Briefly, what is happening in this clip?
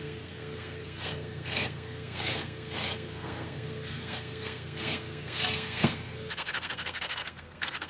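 Walnut being sanded by hand with a loose 240-grit sanding disc, smoothing the rough carved texture.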